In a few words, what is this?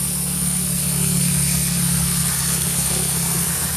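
engine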